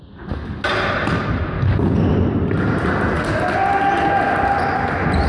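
Indoor hockey play in a sports hall: sharp hits of sticks on the ball and thuds on the wooden floor, starting suddenly about half a second in, then continuing with players' shouts, all echoing in the large hall.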